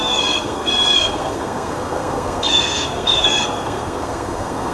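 A bird giving short calls in pairs, three pairs in all, one pair about every two and a half seconds, over a steady background hiss of open country.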